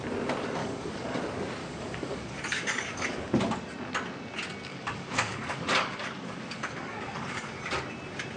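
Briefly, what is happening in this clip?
Rolling suitcase wheeled along a carpeted hallway.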